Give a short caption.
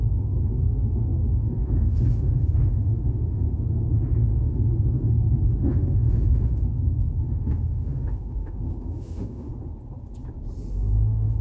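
Car driving slowly over a rough gravel road, heard from inside the cabin: a steady low rumble of tyres and suspension with occasional sharp knocks and clicks.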